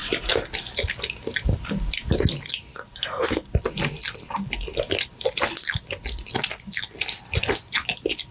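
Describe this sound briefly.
Close-miked eating of creamy fettuccine alfredo.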